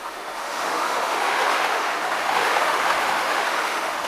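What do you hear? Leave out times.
Flowing water.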